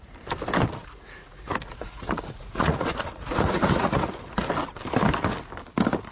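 An irregular series of about ten knocks, clatters and scrapes, with rustling in between, as of objects being handled or moved about.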